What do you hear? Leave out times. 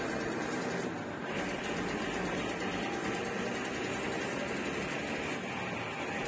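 Bus engine running steadily with road noise, heard from inside the cab as the bus drives along the highway.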